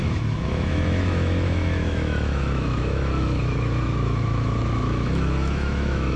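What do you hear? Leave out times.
Yamaha motorcycle engine running steadily under load as the bike climbs a steep, rocky dirt track, its pitch rising and falling slightly with the throttle.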